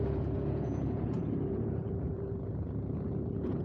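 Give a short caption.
Road and traffic noise heard from a moving electric scooter.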